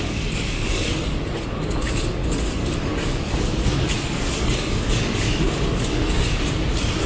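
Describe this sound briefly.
Steady low rumble of a large, empty terminal hall, with light clicks and rattles throughout from someone walking with the camera.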